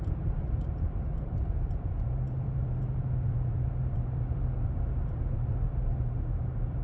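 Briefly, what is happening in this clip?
Chevy Colorado pickup's engine and road noise heard inside the cab while cruising at highway speed towing a car on a trailer, the engine holding about 2,300 rpm under the load.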